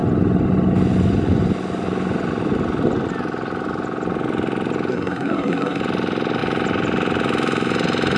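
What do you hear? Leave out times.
Single-cylinder diesel engine of a Kubota RT120 walking-tractor power tiller, running steadily under load as it pulls a trailer loaded with rice sacks.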